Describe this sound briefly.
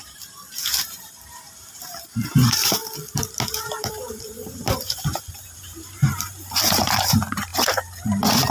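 A plastic courier mailer bag being handled, giving irregular sharp crinkles and crackles with quiet gaps between them.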